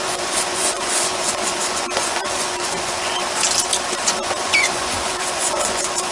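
Slant safety razor scraping through two days of stubble under shaving lather: faint, scratchy short strokes, with a few light clicks around the middle.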